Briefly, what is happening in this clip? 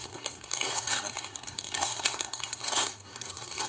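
Thin plastic packaging bag crinkling and rustling as it is handled and opened.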